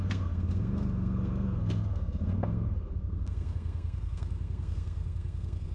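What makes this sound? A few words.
vehicle engine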